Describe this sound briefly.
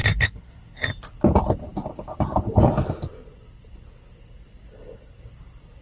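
Scissors snipping the loose twine ends off a cord-wrapped handle.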